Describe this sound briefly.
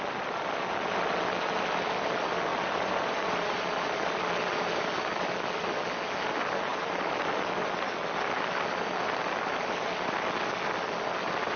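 DJI Phantom 4 quadcopter's propellers running in steady hover flight, picked up from just beneath the drone.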